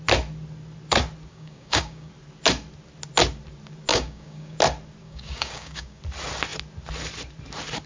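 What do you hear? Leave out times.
Glittery slime, clear slime tinted with makeup and glitter, being handled by hand.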